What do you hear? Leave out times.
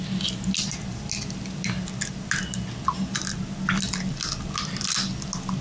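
Eggshell being cracked and broken open over a ceramic bowl: scattered small crunchy clicks and crackles.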